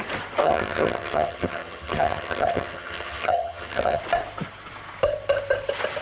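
Table tennis ball clicking off paddles and the table in a rally, a few sharp hits a second, coming quicker near the end.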